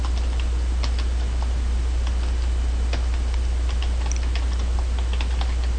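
Computer keyboard typing: irregular keystroke clicks as a search phrase is typed, over a steady low hum.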